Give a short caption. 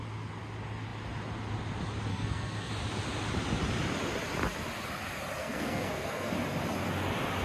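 Ocean surf breaking and washing up a sandy beach, with wind rumbling on the microphone.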